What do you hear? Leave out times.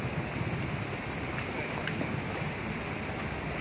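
Steady outdoor background noise, a low even rush like wind on the microphone, with faint distant voices.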